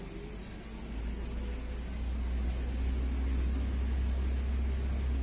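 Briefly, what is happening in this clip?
Running noise of a moving road vehicle heard from inside it.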